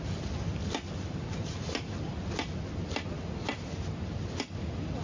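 A kitchen knife chopping through a peeled pineapple, the blade knocking on the board beneath. There are seven sharp knocks at uneven intervals, roughly one every half second to one second.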